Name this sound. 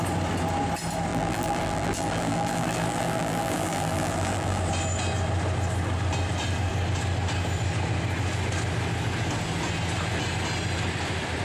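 diesel train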